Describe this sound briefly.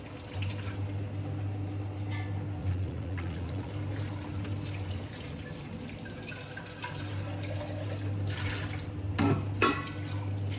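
Stovetop moka pot on the boil, gurgling and sputtering in irregular spurts as the coffee is forced up into the upper chamber.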